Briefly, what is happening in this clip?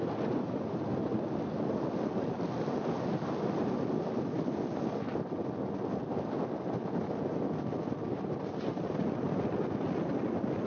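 Long-tail boat under way.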